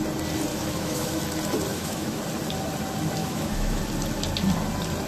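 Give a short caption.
Batter-coated potato chops deep-frying in hot oil, a steady sizzling hiss.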